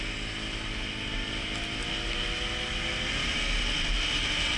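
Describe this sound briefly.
Can-Am Renegade 570 ATV's V-twin engine accelerating.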